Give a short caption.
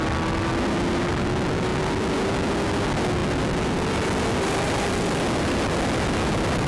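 Kawasaki ZX-10R's inline-four engine revving hard under acceleration, its pitch climbing, beneath a heavy rush of wind on the onboard microphone.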